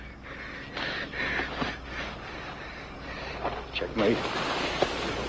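A man's laboured breathing in ragged swells, with a brief mumbled word near the end.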